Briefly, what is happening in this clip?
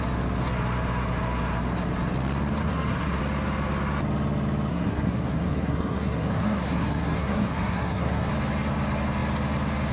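John Deere 1010 crawler's four-cylinder diesel engine running, heard close up from the operator's seat.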